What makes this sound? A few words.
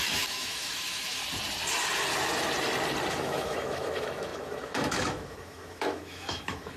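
water pouring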